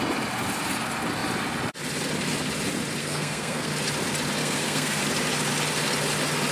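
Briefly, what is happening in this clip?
Bizon Rekord Z058 combine harvester working in oats: its diesel engine and threshing machinery run with a steady drone that eases slightly as the machine moves away.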